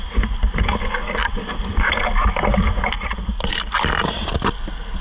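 Climbing rope and flipline being handled against a palm trunk: irregular scraping, rustling and knocks from the rope, gear and gloves against the bark.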